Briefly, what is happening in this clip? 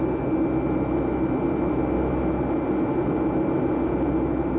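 Boeing 757-200's Pratt & Whitney turbofan engine running steadily at climb power, heard from inside the cabin: a loud, even drone with a steady high tone above it.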